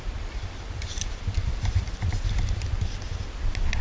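Footsteps walking through snow, heard as dull, irregular thuds through a body-worn camera, with a few sharp clicks of gear. Near the end there is a louder clatter of knocks and rustling.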